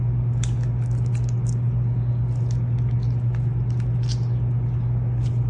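Shiny blue slime being squeezed and stretched by hand, giving irregular small squelches and sticky clicks over a steady low hum.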